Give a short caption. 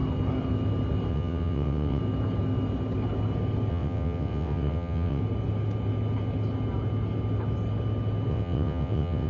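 Steady cabin noise inside a jet airliner in flight: a loud, constant low hum with a few steady tones above it.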